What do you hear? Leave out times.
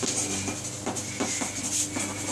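A pen writing by hand, a run of short, irregular scratchy strokes, over a faint steady low hum.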